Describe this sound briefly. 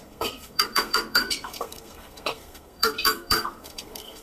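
Sharp metallic taps and clinks in small groups as the welded crusher shaft is knocked true in the lathe's four-jaw chuck against a dial indicator.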